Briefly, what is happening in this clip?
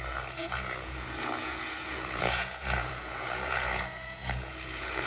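Tron 7.0-class RC helicopter flying 3D aerobatics.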